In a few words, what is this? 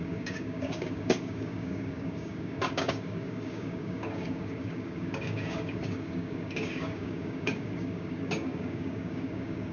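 cooking utensils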